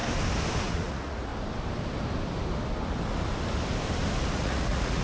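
Steady rushing of a large waterfall in flood, mixed with wind buffeting the microphone. The high hiss dulls for a few seconds from about half a second in, then comes back.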